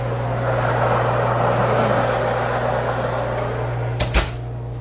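Countertop electric convection oven running, a steady hum under the whoosh of its fan, which grows louder after a click as the door is opened and then slowly fades. A sharp knock about four seconds in as the baking tray is taken out.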